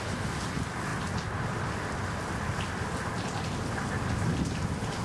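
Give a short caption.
Heavy downpour: rain pouring steadily in a hiss, drumming on pavement and other hard surfaces.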